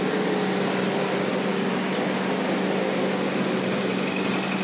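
Sanitizer tunnel's electric pump motor running with a steady hum, over the hiss of its disinfectant mist spraying.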